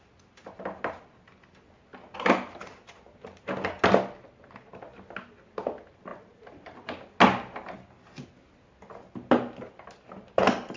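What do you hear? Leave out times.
White plastic housing of a split air-conditioner's indoor unit being handled and pushed back into place, knocking and clicking irregularly.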